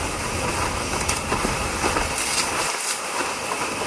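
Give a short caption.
Wind buffeting an action camera's microphone over water rushing and splashing under a windsurf board sailing at speed. The low rumble drops away briefly several times.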